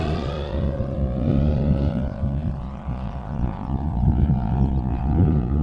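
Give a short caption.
Engine and propeller of a 1/3-scale radio-controlled Mitsubishi A6M Zero in flight, making two passes.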